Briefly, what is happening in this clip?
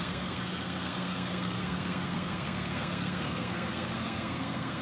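Tractor diesel engines running steadily under load in a flooded paddy.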